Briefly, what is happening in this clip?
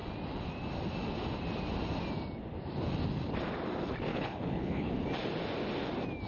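Wind rushing over an action camera's microphone during a paraglider flight, a loud steady roar that swells and drops in gusts.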